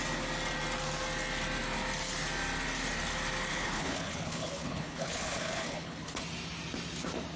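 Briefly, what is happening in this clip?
High-speed servo-motor single-needle quilting machine running, its sewing head stitching through the quilt as it travels: a steady mechanical hum.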